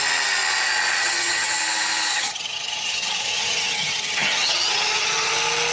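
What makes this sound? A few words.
grinder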